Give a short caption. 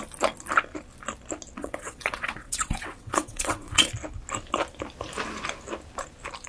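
Close-miked eating sounds: a person chewing croaker.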